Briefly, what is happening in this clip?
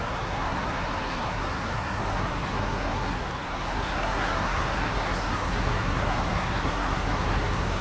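A 2004 Nissan Pathfinder's 3.5-litre V6 idling steadily, heard from outside the vehicle, over steady outdoor background noise.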